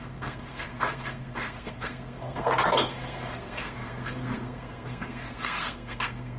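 Hands handling a Hepco & Becker motorcycle hand guard on the handlebar: a few small clicks and knocks, with one louder scrape about two and a half seconds in, over a steady low hum.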